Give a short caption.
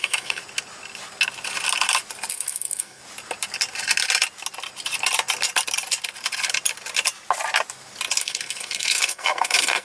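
Irregular metallic clinks, clicks and rattling of screws, hand tools and metal module parts being handled while the transceiver's modules are unscrewed and pulled out.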